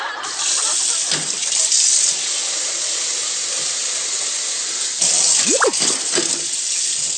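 Tap water running from a pull-down kitchen faucet into a plastic water bottle, a steady rushing hiss starting about half a second in. A brief high squeak rises and falls a little after five and a half seconds in.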